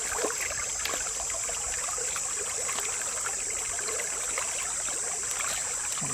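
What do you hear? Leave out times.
Steady rush of a shallow stream, with short splashes and sloshing now and then as a large gutted catfish is washed by hand in the water.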